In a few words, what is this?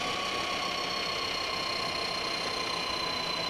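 mag drill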